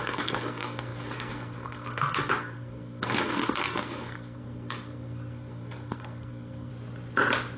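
Plastic bag of shredded mozzarella crinkling in several short bouts as the cheese is scooped out, with a light click midway and a sharper knock later.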